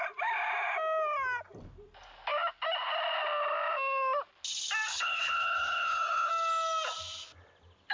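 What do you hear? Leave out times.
Roosters crowing one after another.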